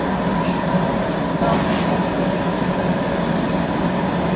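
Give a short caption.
Steady roar of a glassblowing studio's gas-fired furnace and burners, with a faint steady hum in it.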